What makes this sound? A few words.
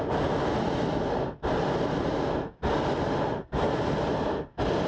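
balloon burner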